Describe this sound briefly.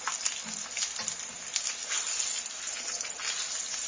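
Two meat-filled çiğ börek turnovers frying in hot oil in a pan: a steady sizzle with many small crackles and pops.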